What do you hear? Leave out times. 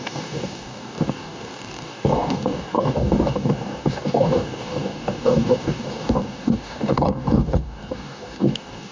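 Irregular knocks, bumps and rattles on a fishing kayak's hull and deck fittings as the angler shifts his weight and reaches over the side.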